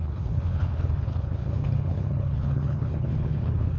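2009 Buell Lightning Long XB12SS's air-cooled V-twin engine running steadily under way, a low, even drone, with wind and road noise over it.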